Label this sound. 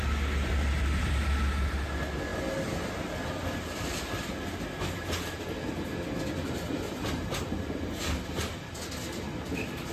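train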